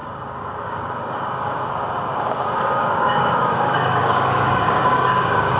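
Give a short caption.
Florida East Coast Railway GE ES44C4 diesel locomotives approaching and passing close by, their engines and wheels growing steadily louder.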